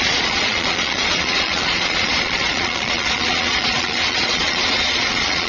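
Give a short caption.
Band sawmill running steadily as a large log is carried through the blade, a constant machine drone with a steady high whine.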